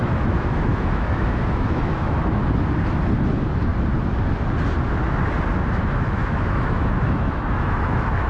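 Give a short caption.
A car driving: steady tyre and engine noise, heaviest in the low end, with no distinct events.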